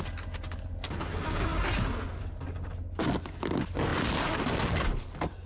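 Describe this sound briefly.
Knocks and clatter over a low steady hum.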